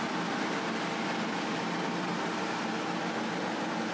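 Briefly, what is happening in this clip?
Centrifugal air movers (carpet-drying blowers) running on flood-soaked carpet.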